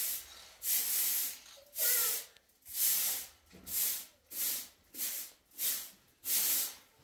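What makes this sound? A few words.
broom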